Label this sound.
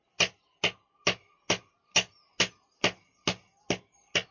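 hammer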